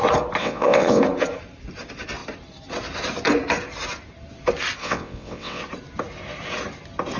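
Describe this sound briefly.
Metal locking fuel cap twisted by hand on the filler neck of an International 9400 truck's fuel tank.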